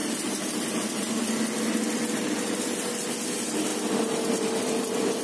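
Mini dal mill running steadily with pulses passing through it: an even machine hum over a broad rushing noise, one higher tone in the hum strengthening about three and a half seconds in.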